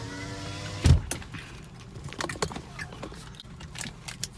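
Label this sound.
car power window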